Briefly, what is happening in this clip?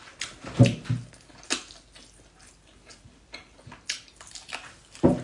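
A person eating chicken with her fingers, close to the microphone: chewing and wet mouth smacks.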